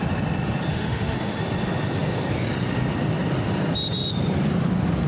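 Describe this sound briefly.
Motorcycle being ridden through street traffic: a steady engine and road noise that holds level throughout, with faint higher tones coming and going.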